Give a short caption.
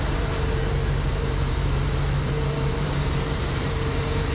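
A tow truck's engine runs steadily while driving, heard from the cab.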